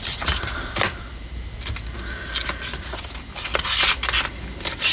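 Paper being handled: a small paper booklet turned and flipped open, with soft rustling and a couple of sharp taps, one at the start and one about a second in.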